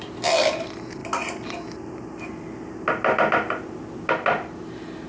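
Metal spoon scraping and clinking against the inside of a tin can as thick condensed cream of chicken soup is dug out, with clusters of quick rattling taps about two and a half seconds in and again a little over three and a half seconds in.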